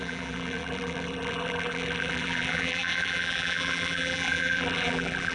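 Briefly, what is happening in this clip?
Snowmobile engine revving up and down while riding through deep powder snow, its pitch climbing to two strong peaks and easing off between.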